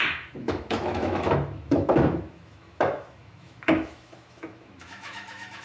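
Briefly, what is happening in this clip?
Pool balls being played on a pool table.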